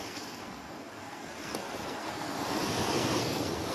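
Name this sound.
ocean waves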